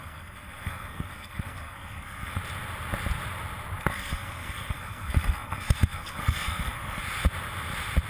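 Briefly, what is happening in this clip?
Skis hissing through deep powder snow, with wind rumbling on the microphone and scattered sharp knocks.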